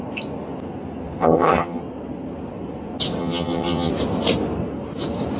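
Two sharp knocks about a second in, then a kitchen knife cutting through a lemon in a run of short scraping strokes, about four a second.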